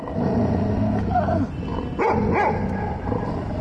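A dog growling low and steadily, then barking twice in quick succession about halfway through, at a face-off with another dog.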